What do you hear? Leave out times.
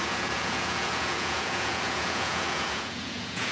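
Metrolink F125 diesel locomotive idling at the platform.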